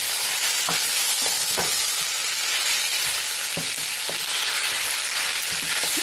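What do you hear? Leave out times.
Shredded cabbage, carrots and potatoes sizzling quietly in a stainless steel pot as they are stirred with a wooden spoon.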